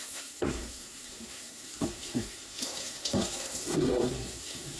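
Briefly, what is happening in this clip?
Kitchen tap running into a sink while a cutting board is washed up, with repeated knocks and clunks as it is handled.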